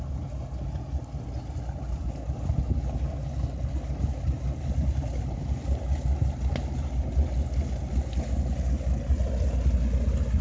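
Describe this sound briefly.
Wind buffeting the microphone.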